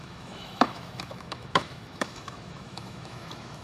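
Sharp plastic clicks and taps as a small screwdriver pries a stubborn grille clip into a plastic bumper cover, three or four clicks in the first half, the loudest about a second in.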